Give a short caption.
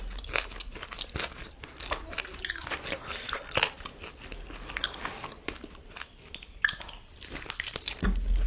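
Close-miked eating: wet chewing of chicken curry and rice.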